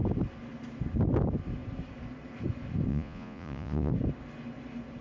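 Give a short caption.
Wind buffeting the microphone in about four heavy gusts, over a steady low mechanical hum from the telescope dome's machinery.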